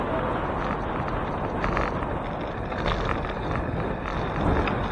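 Wind buffeting the microphone of a handlebar-mounted camera on a moving bicycle, a steady low rumble with tyre and road noise underneath.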